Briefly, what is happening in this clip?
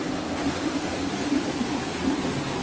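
Small waterfall with little water in it pouring into a pool: a steady rush of falling water.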